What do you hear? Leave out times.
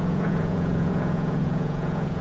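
Steady drone of the Grumman F8F Bearcat's radial engine and propeller as the fighter flies past overhead, its pitch drifting slightly.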